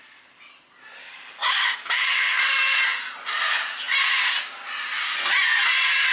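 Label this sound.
bird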